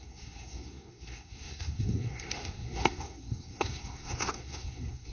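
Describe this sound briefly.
A landed snakehead thrashing on the grass while being unhooked: irregular flapping slaps and grass rustles.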